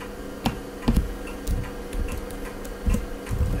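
A handful of scattered, separate clicks from a computer keyboard and mouse as a short number is typed into a field, over a faint steady hum.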